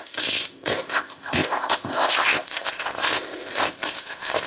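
Plastic shrink wrap being cut and peeled off a trading card box: a scrape of the blade at first, then irregular crinkling and sharp crackles of the film.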